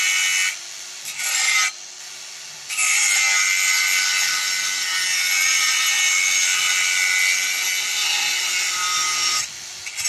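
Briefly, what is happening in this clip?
Bosch GWS 8-100 CE angle grinder cutting into a clamped metal strip in repeated passes.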